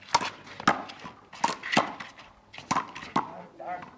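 Rally in one-wall handball: a small rubber ball is struck by hand and smacks off the concrete wall and court, giving about six sharp slaps in a little over three seconds.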